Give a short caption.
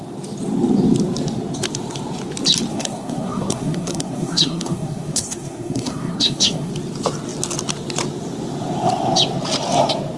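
Clear plastic sheet protectors in a ring binder crinkling and crackling as the pages are turned and handled. The crackles come irregularly, sharp and short, over a low background rumble.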